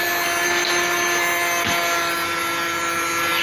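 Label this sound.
bubble gun motor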